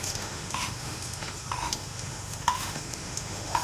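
Egg-coated potato patties shallow-frying in oil on a flat iron tawa: a steady sizzle with a few scattered sharp crackles.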